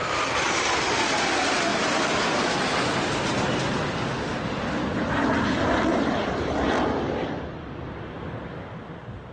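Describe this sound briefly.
Blue Angels F/A-18 Hornet jets flying past low in formation.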